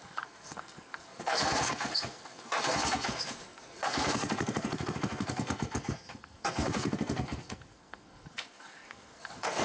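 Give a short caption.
1969 OMC Snow Cruiser 209E snowmobile's two-stroke engine being pull-started, its electric start not working: five short bursts as it fires briefly and dies.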